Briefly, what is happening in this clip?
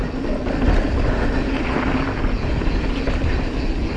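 Mountain bike rolling down a dirt trail: steady rumble of the tyres over the ground with the bike rattling.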